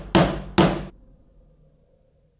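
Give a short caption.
A Xiaomi 14 Pro phone used as a hammer, its Dragon Crystal glass striking the head of a nail and driving it into a wood block.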